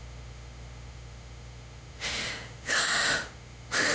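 A woman's breathy laughter: a soft puff of breath about two seconds in, then louder gasping laughs near the end.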